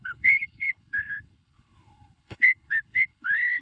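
A person whistling short, quick notes in two bursts about a second apart, the last note sliding upward, calling the puppies.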